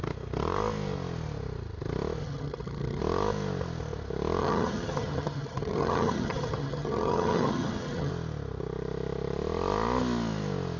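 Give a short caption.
Yamaha YZF-R125 single-cylinder four-stroke engine breathing through a Scorpion Serket Taper full exhaust system with a home-made dB killer.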